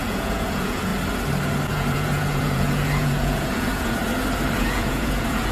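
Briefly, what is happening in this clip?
Robot vacuum cleaner running: a loud, steady rushing noise.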